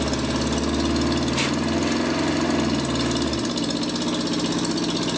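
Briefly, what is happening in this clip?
Old propane-fuelled Hyster forklift's engine running at idle, its low note shifting several times as the truck is worked.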